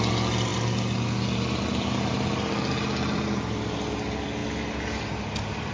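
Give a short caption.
Road traffic.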